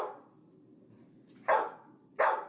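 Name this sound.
dog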